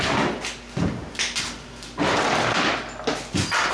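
Irregular scraping and rustling handling noises, five or six of them, a few starting with a sharp knock.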